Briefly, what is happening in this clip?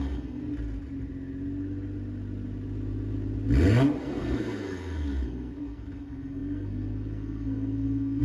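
A 1993 Nissan Skyline GT-R's RB26DETT twin-turbo straight-six, breathing through a Fujitsubo front pipe, SARD catalyser and SACLAM silencer.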